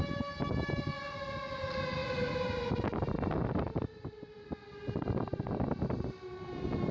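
An alarm siren holding one long steady tone, its pitch sagging a little midway and climbing again near the end, sounding during a ship fire. Bursts of rushing noise come and go over it.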